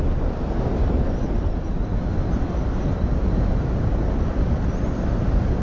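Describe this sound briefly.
Suzuki GSX-S750 inline-four motorcycle cruising steadily at highway speed: loud, even wind rush over the microphone, with the engine running steadily underneath.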